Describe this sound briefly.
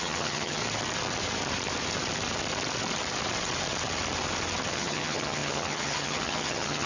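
Heavy rain pouring down on the tree canopy, a loud, even hiss with no letup.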